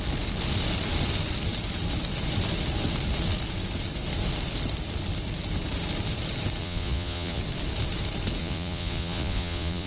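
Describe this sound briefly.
Heavy rain hitting a car's windshield and roof, heard from inside the cabin over steady road and engine noise.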